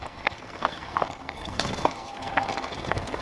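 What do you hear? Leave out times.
Downhill mountain bike running fast over a rocky dirt trail and onto gravel. Wind buffets the camera microphone over a continuous rumble of tyres on dirt and stones.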